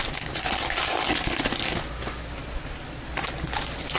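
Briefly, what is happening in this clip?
Foil wrappers of Panini Legacy football card packs being torn open and crinkled by hand, with irregular crackling rustles throughout.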